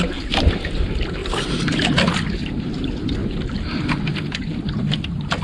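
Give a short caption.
Water lapping against a small wooden outrigger fishing boat, with a steady low rumble and many small irregular clicks and knocks as a tuna hand line is hauled in hand over hand.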